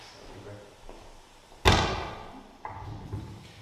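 A sharp thump with a short ringing tail about two seconds in, then a softer knock a second later: a handheld microphone being bumped as it is passed from one person to the next.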